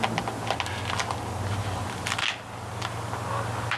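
Scattered clicks and crinkles of window flashing tape being pressed and smoothed by hand along the jamb, with the loudest cluster about two and a half seconds in.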